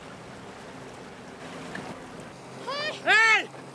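Wind and open-sea water noise, then near the end two loud, high calls that rise and fall in pitch.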